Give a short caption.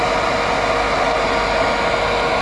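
Steady whoosh of cooling fans on a running GPU mining rig, among them a Bitmain APW7 1800 W power supply modified to run quietly under one large, slow fan. A few faint steady tones sit under the even air noise.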